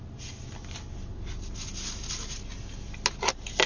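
Plastic rustling and being handled, then several sharp clicks in quick succession: a plastic food container's lid being pressed and snapped shut.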